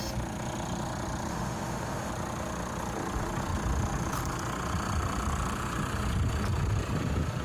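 Toyota Coaster minibus's 1HD-FTE 4.2-litre straight-six turbodiesel idling steadily, with an uneven low rumble joining it from about halfway.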